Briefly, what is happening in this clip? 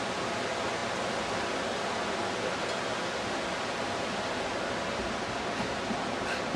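Steady, even hiss of background noise at a constant level.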